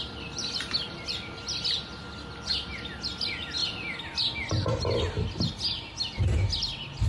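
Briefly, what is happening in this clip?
Small birds chirping on and on in short, quick falling notes.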